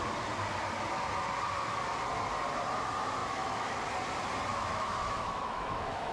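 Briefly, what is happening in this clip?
Steady rushing and rumbling of a ride boat moving through water in a dark, enclosed tunnel.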